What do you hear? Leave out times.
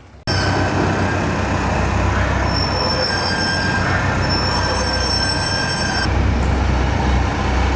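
Amphibious combat vehicle's diesel engine running loud and steady inside a ship's steel well deck.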